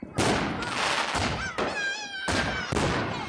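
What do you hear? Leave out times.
Fireworks going off.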